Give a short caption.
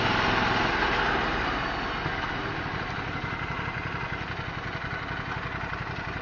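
Ducati Scrambler Sixty2's air-cooled L-twin engine running at low speed in slow traffic, with road and wind noise.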